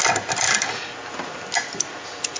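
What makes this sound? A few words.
ratchet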